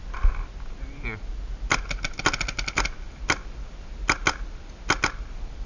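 Paintball markers firing: a fast string of about a dozen shots starting about two seconds in, then a single shot and two quick pairs of shots.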